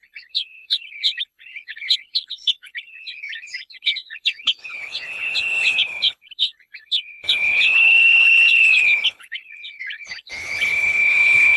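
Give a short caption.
Crested partridge (roul-roul) calling.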